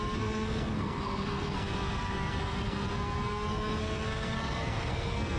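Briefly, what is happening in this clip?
IAME KA100 100cc two-stroke kart engine at full throttle, heard onboard over wind rush.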